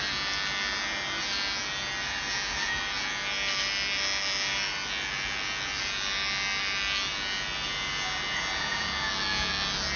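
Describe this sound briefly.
Electric dog grooming clippers running with a steady buzz.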